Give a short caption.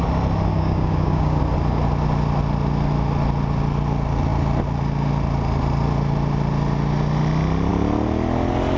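KTM 1290 Super Duke R's big V-twin engine running under the rider at a mostly steady pitch, heard over a steady rush of wind and road noise.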